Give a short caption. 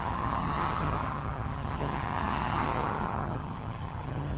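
ED9M electric suburban train approaching and passing, a low rumble that builds as it nears.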